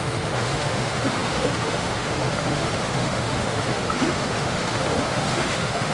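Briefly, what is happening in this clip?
Released floodwater rushing steadily down a shallow stream channel below a just-unblocked culvert as the flooded pond drains, with a few faint knocks.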